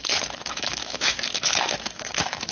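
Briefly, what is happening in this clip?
Cellophane wrapper of a Mosaic basketball cello pack of trading cards being torn open and crinkled.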